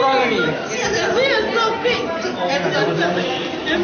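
Several people talking at once, indistinct chatter in a room.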